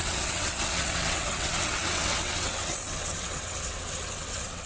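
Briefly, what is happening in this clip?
Tractor engine running under load while pulling a rear rotary tiller through the soil, the tiller's churning mixed in with the engine.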